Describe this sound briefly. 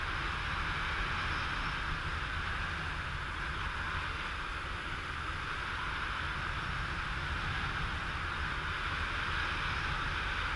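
Steady wind rushing over the microphone of a camera flying with a paraglider in open air.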